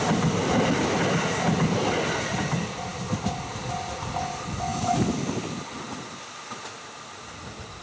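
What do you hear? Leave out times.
Level-crossing bell dinging in a steady repeating rhythm.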